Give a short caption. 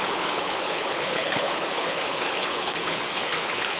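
Model passenger train of green coaches behind a model Re 4/4 I electric locomotive rolling along the track: a steady rattling rush of wheels on rails, with scattered sharp clicks.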